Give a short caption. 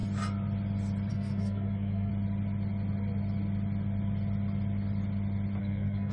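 Steady low electrical hum of workshop machinery.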